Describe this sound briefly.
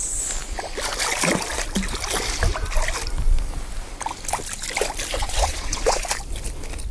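Water splashing and sloshing as a sea trout is handled and released in shallow water, in short irregular splashes, over a steady low rumble of wind on the microphone.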